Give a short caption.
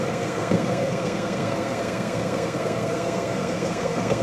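Vertical band saw running and cutting through a rusty steel bar under flood coolant: a steady mechanical running with a few held tones.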